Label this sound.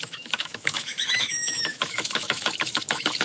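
stirring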